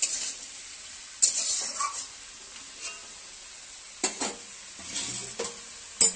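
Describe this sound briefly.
Vegetables sizzling in hot oil in a metal kadai while a spatula scrapes and stirs them in quick strokes.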